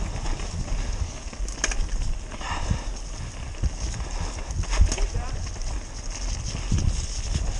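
Mountain bike ridden fast down a dirt forest singletrack, heard from the bike itself: a steady rumble of tyres on dirt, and irregular knocks and rattles from the frame and parts as it runs over bumps and roots.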